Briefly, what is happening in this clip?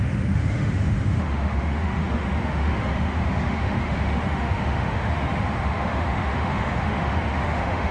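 Steady outdoor background rumble and hiss.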